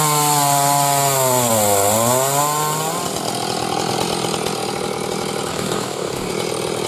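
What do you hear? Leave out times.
Two-stroke chainsaw idling.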